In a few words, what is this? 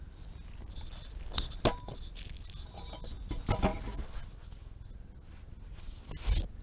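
grass rustling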